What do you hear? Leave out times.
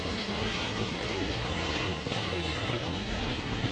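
Jet engines of a Boeing 767 freighter climbing away after takeoff, their whine falling slowly in pitch.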